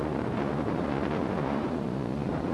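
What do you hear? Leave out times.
Steady rumble of a moving vehicle's engine and road noise, with wind buffeting the microphone.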